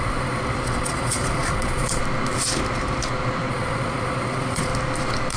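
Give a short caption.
A sleeved trading card being pushed into a clear plastic card holder: plastic rubbing and scraping with a handful of sharp ticks.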